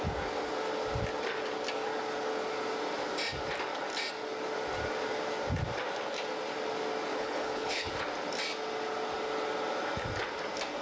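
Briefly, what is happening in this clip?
Landis surface grinder running, with its table traversing back and forth at high speed.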